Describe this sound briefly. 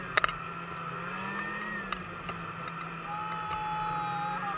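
Ski-Doo snowmobile engine running steadily under way, its pitch rising and falling slightly.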